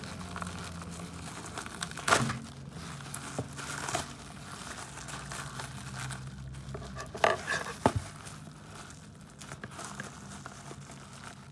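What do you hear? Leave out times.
Packaging of a 1:64 scale diecast model car being handled and opened by hand: crinkling and rustling of the wrapping, with scattered sharp clicks and taps.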